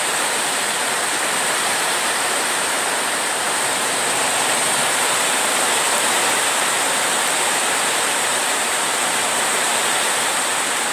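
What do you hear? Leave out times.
Heavy rain pouring steadily.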